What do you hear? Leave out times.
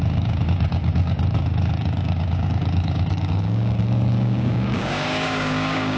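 Gasser drag cars' engines running loudly at the starting line.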